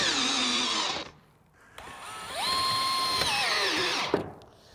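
Cordless drill driving screws through the tabs of sheet-metal reglet flashing trim: two runs of about two seconds each, the motor's whine dropping in pitch at the end of each as the screw draws tight.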